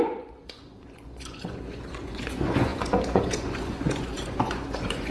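Several people eating steamed chicken by hand: chewing and biting, with many small irregular clicks and crackles.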